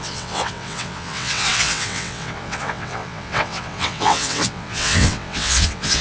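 Rustling and scraping of a diamond-painting canvas and its clear plastic cover sheet being handled on a table, with a few small clicks. A couple of low bumps about four and a half seconds in come from the recording phone being moved.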